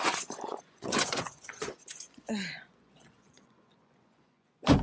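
Keys jangling with handling clatter while getting into a car, then a car door shutting with a single heavy thump about four and a half seconds in.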